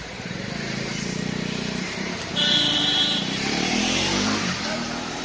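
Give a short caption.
Road traffic: cars and motorcycles running and passing.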